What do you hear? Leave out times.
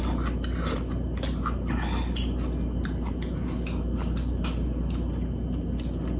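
A person chewing mouthfuls of creamy chicken soup with pasta close to the microphone, with wet mouth clicks throughout.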